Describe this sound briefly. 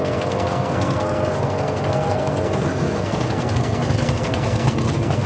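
Drag-racing car engines running after a run, several tones slowly falling in pitch.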